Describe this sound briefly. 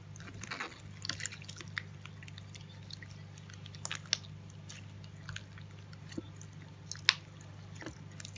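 Clear slime being squeezed and kneaded by hand, giving irregular wet clicks, squelches and pops. A steady low hum runs underneath.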